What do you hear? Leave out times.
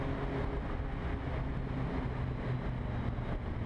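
Motorcycle engine running steadily at cruising speed inside a road tunnel, under a heavy low rumble of wind and road noise.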